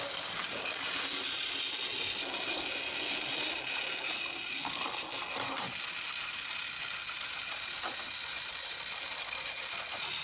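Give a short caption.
Battery-powered Plarail Thomas toy train's small motor and gearbox whirring, with clicks from the plastic wheels and track.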